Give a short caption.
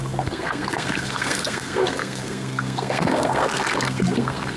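Kayak paddle strokes in calm water.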